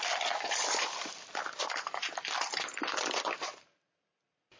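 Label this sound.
candy crushing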